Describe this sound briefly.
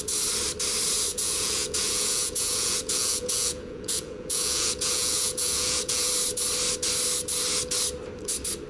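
A gravity-feed paint spray gun hissing in repeated bursts as the trigger is pulled for each pass and released between them. A steady hum runs underneath.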